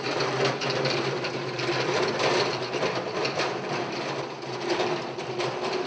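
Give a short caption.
Mine cars rolling on narrow-gauge rails: a dense, steady metallic rattling and clatter of wheels on track.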